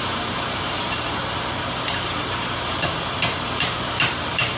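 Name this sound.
blacksmith hammer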